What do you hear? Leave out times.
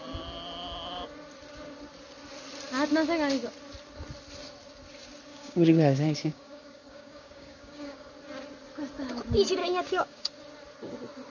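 A swarm of honeybees buzzing steadily in a cluster being handled by hand, a low even hum with a higher overtone. A few short voice sounds break in over it.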